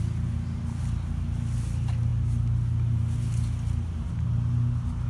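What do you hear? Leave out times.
A car engine idling, a steady low drone with small dips in level.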